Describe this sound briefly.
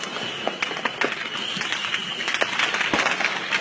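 Aerial fireworks crackling and popping: many quick, irregular pops over a steady background din.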